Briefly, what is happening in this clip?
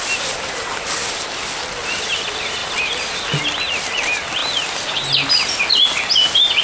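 A small songbird calling with short chirps and twittering pitch sweeps over a quiet outdoor background hiss.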